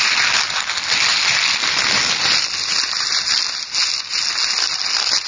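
Crinkling and rustling of clear plastic wrapping and fabric as a parcel is handled and opened, continuous and irregular.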